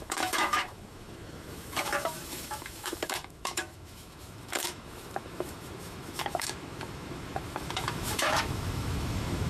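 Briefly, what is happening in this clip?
A string of sharp, irregular clicks and clinks, some ringing briefly, over a faint hiss.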